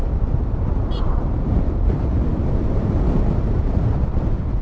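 Steady wind rush on the microphone from travelling along a road, with a vehicle running underneath. A brief high chirp about a second in.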